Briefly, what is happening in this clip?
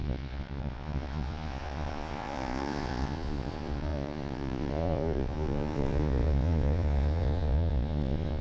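Riding noise from a Honda PCX 125 scooter on wet roads: heavy wind rush on the microphone over the low hum of its small single-cylinder engine and the tyres.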